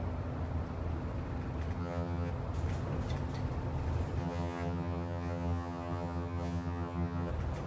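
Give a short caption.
Volvo B7TL double-decker bus's six-cylinder diesel engine running steadily under way, with rattles from the body.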